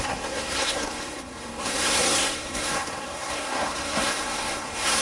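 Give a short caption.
Sleeping bag's stuff sack rustling as it is handled and pulled off.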